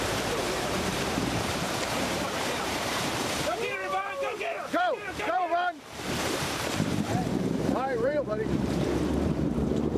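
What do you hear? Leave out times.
Sportfishing boat's engine running under heavy wind and water noise on the microphone.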